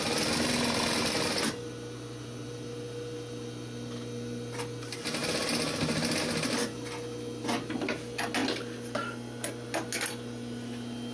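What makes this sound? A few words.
sewing machine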